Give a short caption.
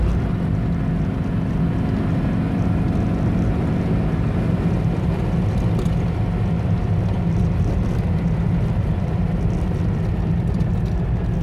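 Car engine running with road noise, heard from inside the cabin while driving: a steady low rumble.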